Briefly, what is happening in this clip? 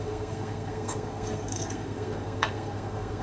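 Light, scattered metallic clicks and ticks of a JIS screwdriver working the screws of a Ricohflex TLR camera's top cover, over a steady low hum.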